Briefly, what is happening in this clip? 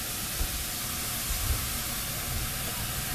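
Narrow-gauge steam locomotive heard close up at its smokebox front.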